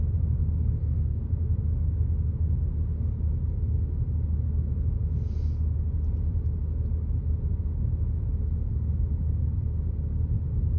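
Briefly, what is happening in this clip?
Car driving, heard from inside the cabin: a steady low drone of engine and road noise.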